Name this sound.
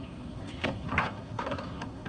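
ratchet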